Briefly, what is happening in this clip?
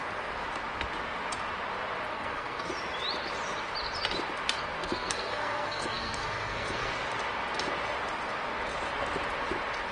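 DevilForge melting furnace's burner running with a steady rushing noise, with scattered small clicks.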